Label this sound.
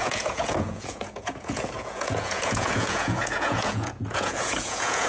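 plastic packaging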